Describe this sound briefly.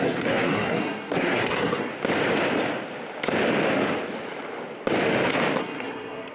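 A 200-shot 0.8-inch mixed fireworks cake firing.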